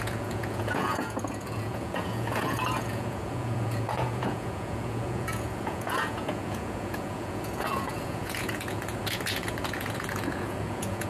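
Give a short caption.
Metal aerosol spray-paint cans clicking and clinking as they are handled, shaken and set down.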